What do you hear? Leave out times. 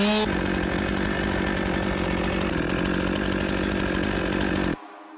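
Chainsaw running at full throttle.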